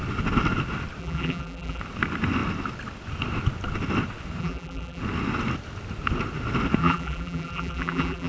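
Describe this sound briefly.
Sea kayak being paddled.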